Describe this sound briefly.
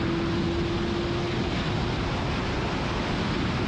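Sport motorcycle riding at a steady cruise: one engine note holding nearly constant pitch, only drifting slightly up and down, under a loud, even rush of wind noise.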